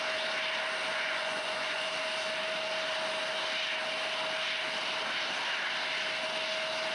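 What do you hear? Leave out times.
Boeing 737-300's CFM56-3 turbofan engines running at taxi idle: a steady whine over an even hiss of jet noise.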